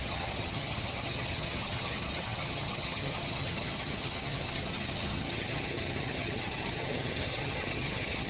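Wheel loader's diesel engine running steadily, with voices of people talking in the background.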